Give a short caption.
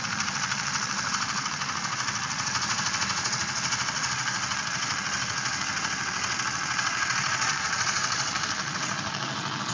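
Small Yanmar compact tractor's diesel engine running steadily.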